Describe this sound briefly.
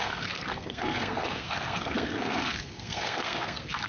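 Shallow flood water splashing as hands churn it, in bursts.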